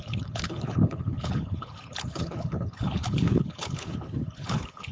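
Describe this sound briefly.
Water sloshing and lapping against a small fishing boat, with wind buffeting the microphone in gusts and scattered knocks.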